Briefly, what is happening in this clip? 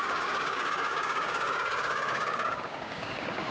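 Miniature railway train running along its track, heard from aboard: a steady running noise of wheels and locomotive.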